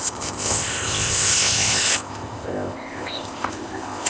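A freshly sharpened knife blade drawn through a sheet of paper as a sharpness test: a dry, hissing slice about a second and a half long that cuts off sharply just after two seconds in. A few faint paper ticks follow.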